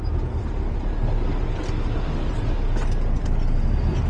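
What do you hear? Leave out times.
Semi truck's diesel engine running, heard from inside the cab.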